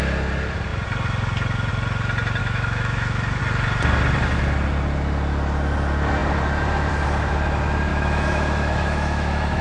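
Small motorbike engine running steadily while riding, with a change in the engine note about three and a half seconds in.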